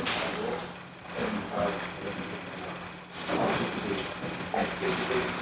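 A man sipping blood orange sparkling water from a glass after a toast, with faint mouth and glass sounds and a short vocal sound about three seconds in. A steady low hum runs underneath.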